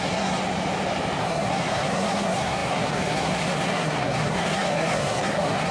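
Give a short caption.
Steady low engine drone of ships moving through the harbour close by.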